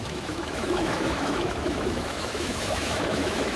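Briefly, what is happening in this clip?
Shallow river current rushing and lapping steadily around the legs of a wading angler, with a low rumble of wind on the microphone.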